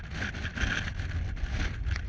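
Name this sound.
wind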